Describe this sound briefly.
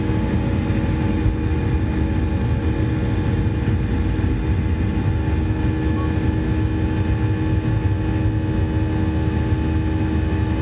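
The IAE V2500 turbofan of an MD-90 at takeoff thrust during the climb-out, heard inside the cabin right beside the rear-mounted engine. It runs loud and steady: a deep rumble under a hum and several high, steady whining tones.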